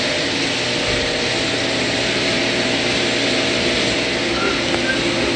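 A steady machine drone with a constant low hum and an even hiss over it.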